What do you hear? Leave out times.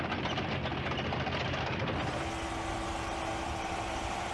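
Heavy tracked missile launcher vehicle's engine running.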